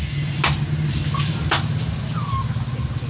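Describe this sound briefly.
Four sharp knocks of a knife chopping through fish on a wooden cutting board, over a steady low hum, with a few faint bird chirps.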